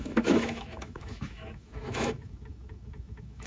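A plastic electrical enclosure being handled and opened: a few clicks and scrapes, the loudest about two-thirds of half a second in and another near the middle.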